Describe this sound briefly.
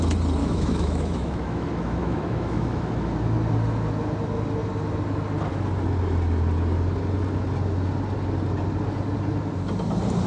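Dodge M37's flathead straight-six engine running at low, steady revs as the truck crawls along a dirt trail.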